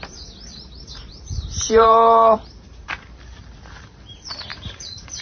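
Small birds chirping in quick, repeated short notes throughout, with one loud, steady, drawn-out voice call of about half a second about one and a half seconds in.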